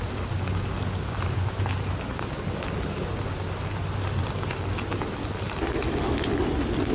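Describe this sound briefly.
Rice and chorizo simmering in a stainless steel mug over a burning alcohol stove, with a metal spoon clinking and scraping against the mug as it is stirred.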